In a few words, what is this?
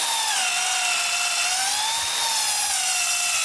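cordless drill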